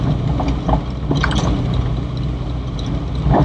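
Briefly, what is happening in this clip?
A 1980 Toyota Corolla DX driving slowly, heard from inside the cabin: the engine's steady low hum, with a few short knocks and rattles as the car goes over the rough unpaved lane.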